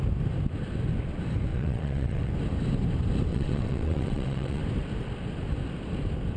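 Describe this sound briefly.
Wind rushing over the microphone of a camera mounted on a moving bicycle.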